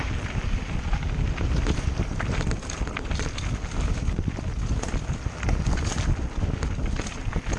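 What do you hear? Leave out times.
Mountain bike riding fast down a dirt and gravel trail: tyres rolling and crunching on the loose surface, with the frame and drivetrain rattling and clicking over bumps, under heavy wind rumble on the microphone.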